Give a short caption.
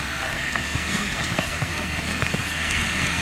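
A person's voice, indistinct, calling out briefly a few times over a steady background hum.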